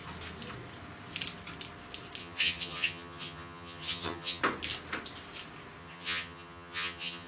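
Irregular light clicks and taps from an HP Spectre x360 convertible laptop being handled, coming in small clusters from about a second in.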